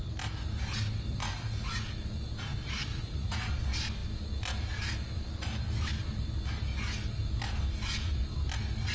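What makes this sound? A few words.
scraping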